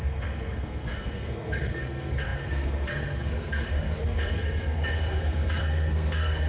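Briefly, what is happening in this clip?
A Metrolink bilevel commuter train approaches and rolls by at the platform.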